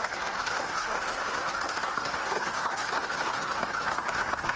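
Audience applauding steadily, cutting off suddenly at the end.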